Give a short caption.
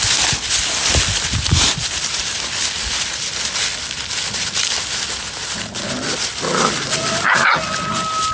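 Dry fallen leaves crunching and rustling under puppies' paws.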